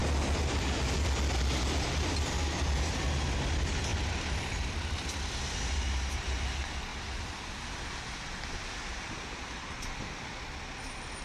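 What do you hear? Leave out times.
City transit bus pulling away from a stop.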